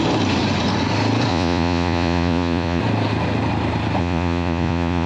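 Motorcycle engine running at a steady speed while riding a dirt road, a constant low hum under an even rushing noise.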